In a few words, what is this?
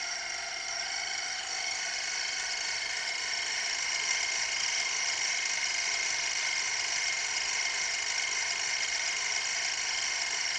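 milling machine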